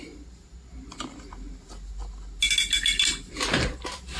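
A quick run of small, sharp clicks and clinks as hard miniature painting holders are picked up and knocked against each other on the desk, followed by a soft rustle near the end.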